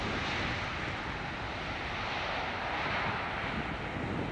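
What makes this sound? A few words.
jet airliner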